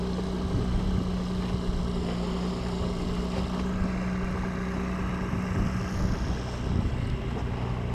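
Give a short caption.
Boat motor running steadily at trolling speed, with wind buffeting the microphone and water washing along the hull.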